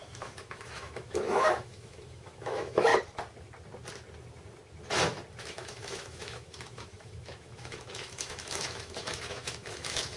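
Packaging of an inflatable swim ring being handled and opened: a few sharp rustles and knocks about 1.5, 2.5 and 4.5 seconds in, then plastic packaging crinkling over the last few seconds.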